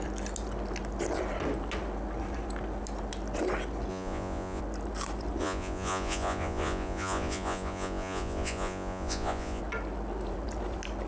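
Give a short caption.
Someone eating rice and chicken feet curry by hand: chewing and small crunches, with scattered irregular taps and scrapes of fingers and food on a steel plate.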